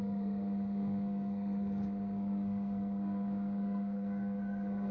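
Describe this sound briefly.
Class 319 electric multiple unit heard from inside the passenger saloon while running. A strong steady low hum sits under several fainter whining tones that climb slowly in pitch as the train gathers speed, over a continuous rumble from the running gear on the track.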